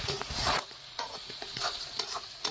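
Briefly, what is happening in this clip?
Raw chicken pieces sizzling as they go into hot fried masala in a metal pot over a wood fire.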